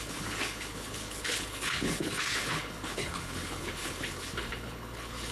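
Bubble wrap rustling and crinkling as it is handled, with a few sharper crackles in the middle.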